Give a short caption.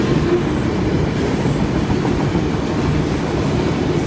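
Freight train of enclosed autorack cars rolling past close by: a steady, low noise of steel wheels running on the rails.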